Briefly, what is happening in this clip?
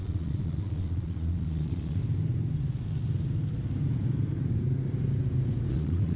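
Garden hose spray nozzle hissing as it waters plants, over a steady low rumble.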